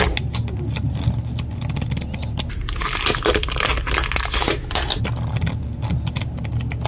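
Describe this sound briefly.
Clear plastic packaging crinkling and crackling in irregular clusters as stationery packs are handled and a plastic bag is pulled open.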